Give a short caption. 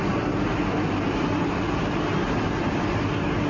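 Steady, loud drone of machinery running in an underground hydroelectric powerhouse: an even rush with a constant low hum.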